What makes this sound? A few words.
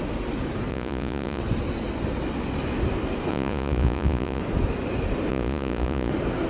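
cricket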